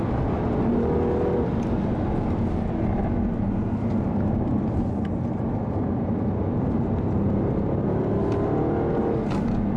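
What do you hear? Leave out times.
2014 Jaguar XKR's supercharged 5.0-litre V8 driven hard around a race track, heard from inside the cabin with road and tyre noise. The engine note rises and falls with acceleration and braking.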